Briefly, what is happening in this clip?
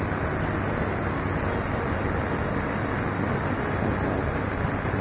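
Spark gap Tesla coil firing continuously: a loud, steady buzzing crackle of sparks and streamers with a strong low hum underneath.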